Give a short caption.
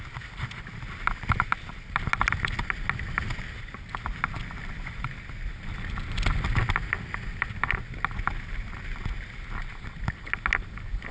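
Skis sliding and scraping over snow, with wind rushing on the helmet-mounted camera's microphone and many sharp clacks and knocks from the skis.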